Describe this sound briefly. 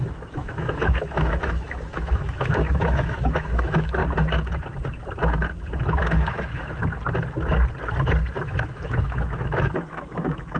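Kayak paddle blades dipping and splashing in the sea, with water lapping against a plastic kayak hull, in an irregular run of strokes over a steady low rumble.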